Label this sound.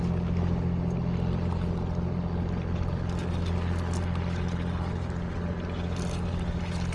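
boat engine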